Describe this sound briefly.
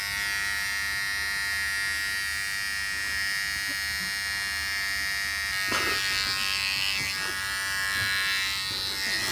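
Electric hair trimmer buzzing steadily.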